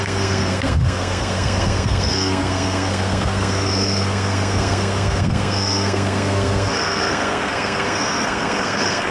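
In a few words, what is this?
insect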